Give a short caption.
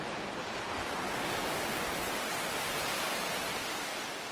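Baltic Sea surf washing onto a sandy shore.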